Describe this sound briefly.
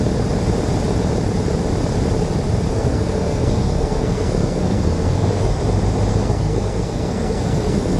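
Cessna 172's piston engine and propeller running inside the cabin, with a steady rush of airflow, on approach to land.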